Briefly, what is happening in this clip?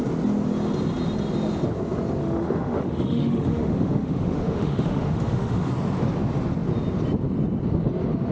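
Motorcycle on the move, with a steady rush of engine and road noise.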